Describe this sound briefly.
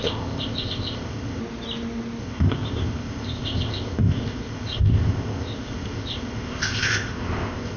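Young chicks peeping in short runs of quick, high peeps, over a steady low hum. A few soft knocks.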